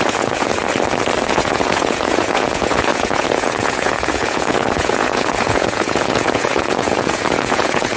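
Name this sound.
rain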